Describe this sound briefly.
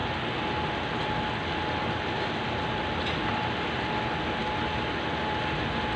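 Chicken in sauce simmering in a frying pan on the stove: a steady bubbling hiss, with a faint thin steady tone above it.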